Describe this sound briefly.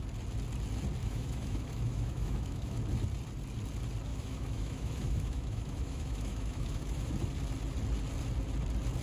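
Steady road and engine noise of a car driving on a wet road in rain, heard from inside the cabin.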